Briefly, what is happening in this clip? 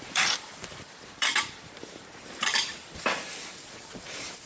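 A yard broom sweeping a wet concrete floor.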